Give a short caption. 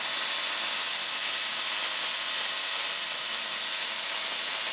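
MIG welding arc from a Millermatic 252 welder, a steady loud sizzling hiss and crackle as bushings are welded into a mower arm.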